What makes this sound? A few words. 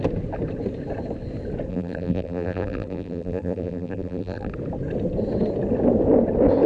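wind and water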